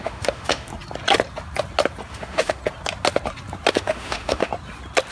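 Shire horses walking on a hard farm track, their hooves clip-clopping: irregular sharp clops, a few each second, from more than one horse.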